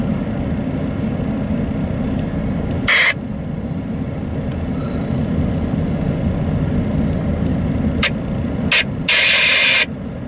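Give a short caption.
Empty autorack freight cars rolling past with a steady low rumble.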